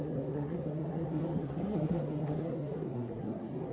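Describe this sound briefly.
City bus running, heard from inside the cabin: a steady low engine and drivetrain drone over road noise. Its pitch rises and shifts as the bus pulls along.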